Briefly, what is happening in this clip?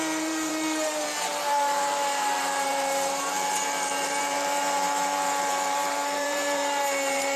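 Router mounted in a router table running with a rabbeting bit, cutting a rabbet along a pine board.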